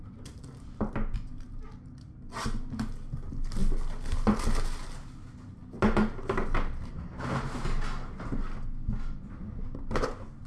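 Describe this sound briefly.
Trading-card pack wrappers being torn open and crinkled by hand, in irregular bursts of tearing and crumpling.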